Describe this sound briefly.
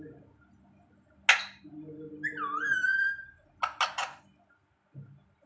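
Alexandrine parakeet calling in several separate bursts.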